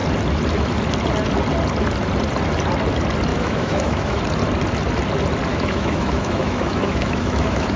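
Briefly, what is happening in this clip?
Water pouring steadily in a thin sheet from the spout of a decorative artificial-rock fountain and splashing into its pool.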